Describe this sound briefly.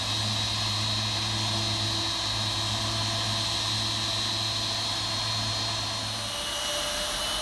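Boeing 757-200 jet engines whining at taxi power as the airliner rolls and turns, a high steady whine throughout.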